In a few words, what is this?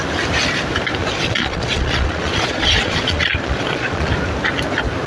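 hand on soil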